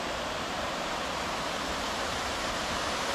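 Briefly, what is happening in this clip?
Small rocky stream rushing steadily over stones and little cascades.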